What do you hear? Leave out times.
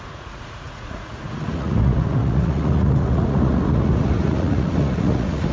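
Steady rain.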